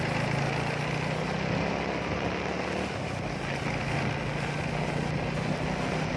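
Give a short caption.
A vehicle's engine running steadily while driving at a constant speed, with road and wind noise.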